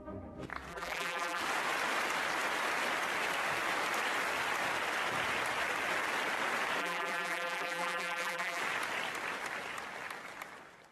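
An orchestral chord dies away and, about half a second in, a concert audience breaks into steady applause, which fades out near the end.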